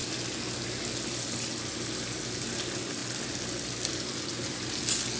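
Tomato and yogurt gravy cooking in a pan on a gas burner, a soft steady sizzle, with a single brief click about five seconds in.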